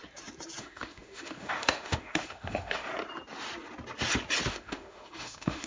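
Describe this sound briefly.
Cardboard box flaps and plastic-wrapped parts being handled while unpacking, with irregular rustling, crinkling and knocks of cardboard.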